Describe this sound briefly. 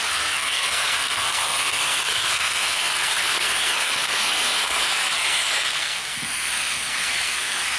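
Motor and gearing of a brass Katsumi (KTM) C62 HO-scale model steam locomotive whirring as it runs along the track. A steady high whine sits over a hiss of wheels on rail, swelling and dipping as the model moves.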